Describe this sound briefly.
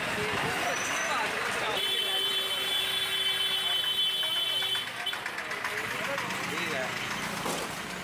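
Busy street noise: people's voices talking over running vehicle engines and motorbikes.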